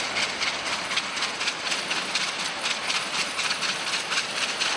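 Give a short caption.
Victorian Railways R class 4-6-4 steam locomotive R761 running in reverse at speed, its exhaust beating in a fast, steady rhythm over a continuous hiss of steam.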